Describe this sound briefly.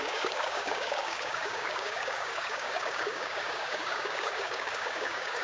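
Shallow stream flowing over rocks: a steady, even wash of running water.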